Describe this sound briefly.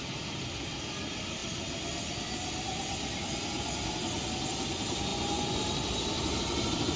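Airbus H135 twin-turbine helicopter starting up.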